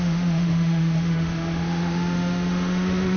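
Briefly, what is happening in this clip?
Race car engine heard from inside the cockpit, pulling hard on track. Its pitch climbs steadily through each gear and steps sharply at each of several gear changes.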